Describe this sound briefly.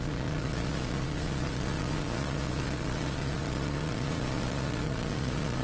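Generac 2700 PSI gas pressure washer engine running steadily, with the spray hissing as a hard surface cleaner is pushed over concrete.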